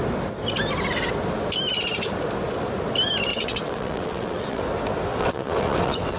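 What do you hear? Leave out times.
A flock of gulls calling: scattered short high calls.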